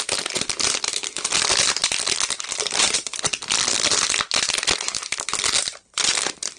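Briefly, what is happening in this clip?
Hands opening a cardboard soap box and unwrapping the bar inside.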